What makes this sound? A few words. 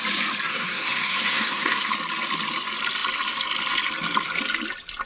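pouring water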